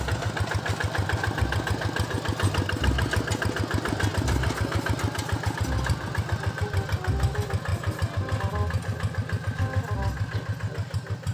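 Single-cylinder diesel engine of a two-wheel hand tractor running steadily while pulling a loaded trailer, with a fast, even firing beat.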